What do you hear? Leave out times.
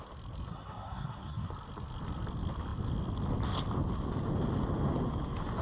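Mountain bike rolling fast down a dirt singletrack: tyre rumble over the trail and wind on the action camera's microphone, with scattered sharp rattles and knocks from the bike over bumps.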